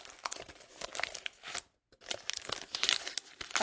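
Gift wrapping paper being torn and crumpled off a small paperback book: irregular crackling rustles and rips, with a brief pause about halfway through.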